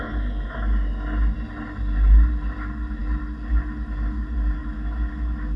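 Washing machine running, heard from inside its drum: a steady motor hum over a heavy low rumble and churning noise. It falls away sharply at the very end.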